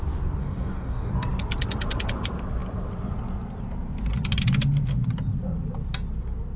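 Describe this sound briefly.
Harbor Freight torque wrench ratcheting on main breaker lugs, with a quick run of ratchet clicks and several single sharp clicks as it reaches its set torque, over a low rumble.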